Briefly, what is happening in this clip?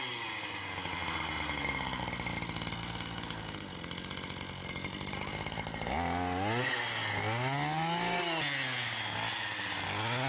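Stihl petrol brush cutter cutting tall grass.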